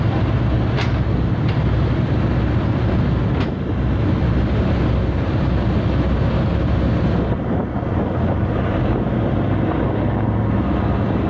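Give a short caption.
Steady low rumble of a large offshore supply vessel's diesel engines and propellers as it gets under way, with wind on the microphone.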